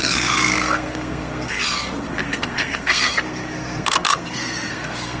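A bird calling three times with harsh, falling calls, then a DSLR shutter (Canon 1DX) firing a quick burst of about three clicks about three and a half seconds in.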